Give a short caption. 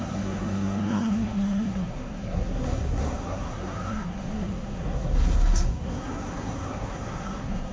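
Cabin sound of a BMW E46 330i-based race car at racing speed. Its 3.0-litre inline-six runs hard under throttle.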